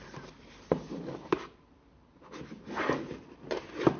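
Cardboard box being turned over and handled: fingers rubbing and sliding on the card, with three sharp knocks as it is shifted against the desk.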